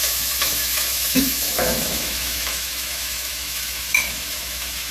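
Diced onions sizzling on high heat in an enamelled cast-iron pot, stirred with a wooden spatula that scrapes softly across the bottom. A sharp click about four seconds in and another near the end, as sliced mushrooms are tipped in from a plastic tub.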